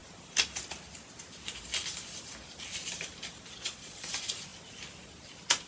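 Paper pages of a small stapled flip book being flicked and handled: faint rustling and light flicks, with two sharper paper snaps near the end.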